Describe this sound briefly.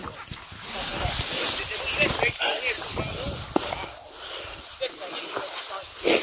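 Heavy breathing of a hiker climbing steep rocky ground, with rustling and scraping as the camera rubs against clothing.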